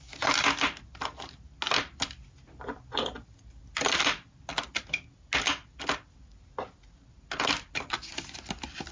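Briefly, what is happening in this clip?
Small wargaming miniatures being handled at a clear plastic container and set down on a tabletop: irregular sharp clicks and taps.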